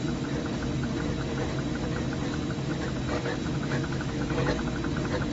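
Fountain pen stub nib scratching faintly across notebook paper while words are written, a quick run of small scratches over a steady low hum.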